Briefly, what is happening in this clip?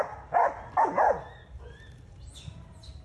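Rottweiler barking in three bursts: three quick barks.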